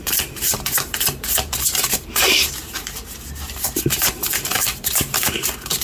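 A deck of tarot cards being shuffled by hand: rapid runs of card flicks and slaps. There is a short lull about halfway through before the shuffling picks up again.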